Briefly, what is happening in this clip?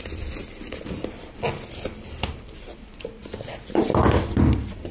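Paper pull-tab strip tearing along the seal of a cardboard phone box, a soft rasp.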